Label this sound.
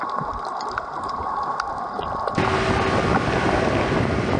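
motorboat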